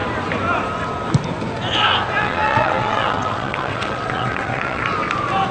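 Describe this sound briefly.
Distant, indistinct voices of players and spectators calling out across an open soccer stadium during play.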